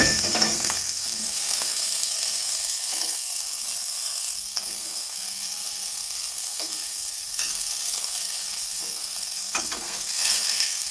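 Beef burger patty sizzling steadily as it fries in oil in a stainless steel pan, with a few brief scrapes of a metal spatula against the pan.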